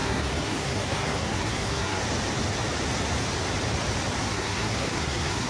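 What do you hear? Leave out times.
Waterfall.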